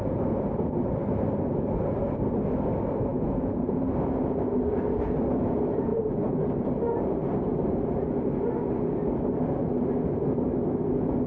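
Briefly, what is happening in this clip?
Inside a JR Hokkaido 731 series electric train's motor car (MoHa 731-114, Hitachi IGBT VVVF drive) running between stations: a steady rumble of wheels on rail with a steady hum under it.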